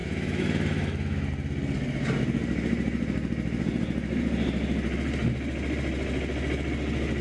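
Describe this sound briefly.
Kawasaki Ninja 250R's parallel-twin engine starting up, catching at once and settling into a steady idle. It is quiet, running through the stock exhaust.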